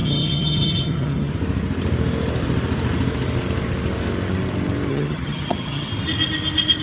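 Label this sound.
vehicle engine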